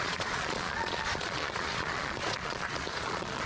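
A small crowd applauding, with individual hand claps standing out.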